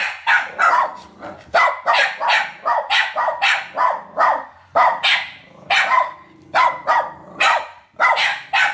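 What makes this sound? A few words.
dog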